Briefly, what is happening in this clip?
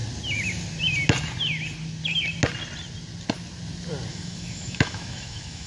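A ball bounced hard on an asphalt court.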